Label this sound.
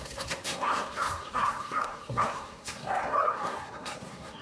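dog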